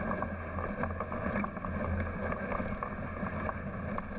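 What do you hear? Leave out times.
Dog sled running fast over a snowy trail: a steady, loud rush of the runners over snow and the sled rattling, with scattered small knocks and wind buffeting the microphone.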